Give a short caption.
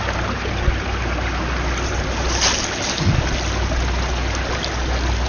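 Steady rushing noise of lake water lapping at the shore.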